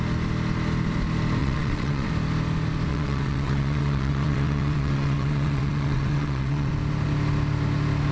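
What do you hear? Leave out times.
Ducati 996's L-twin engine running at a steady pitch, heard close from a camera mounted on the bike.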